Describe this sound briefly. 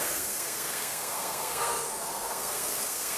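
A rower breathing hard after a fast burst, a few breaths swelling over the steady air whoosh of a Concept2 rowing machine's fan flywheel and a room fan.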